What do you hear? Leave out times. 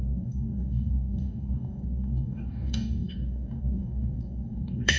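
Metal fork clinking and scraping on a ceramic plate in a few small taps.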